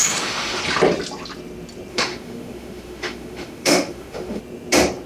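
Cloth rustling close against the microphone for about a second and a half, then a few sharp clicks and knocks, about four in all.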